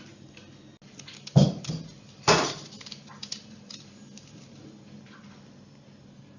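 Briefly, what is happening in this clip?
Kitchen knife and plate knocking and clinking while vegetables are cut by hand.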